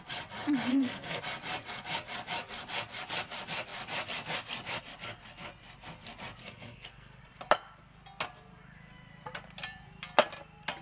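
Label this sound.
hand saw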